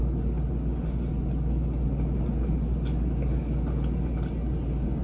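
A person chewing pepperoni and sliced cheese with the mouth closed: faint, irregular soft clicks over a steady low hum.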